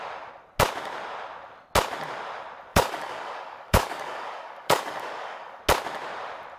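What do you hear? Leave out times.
Semi-automatic pistol firing .22 LR rounds through an Advantage Arms conversion kit on a Glock.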